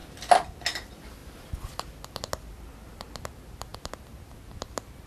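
Light, sharp clicks and taps of fingers handling a small round hard object close to the microphone, many in quick irregular succession. A short, louder soft noise comes about half a second in.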